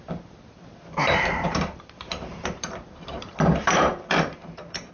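Faucet socket and pipe wrench working a corroded old brass Price Pfister shower valve stem loose: a grating scrape about a second in, then a string of metal clicks and clinks with a few loud sharp knocks near the middle as the loosened stem and socket are handled.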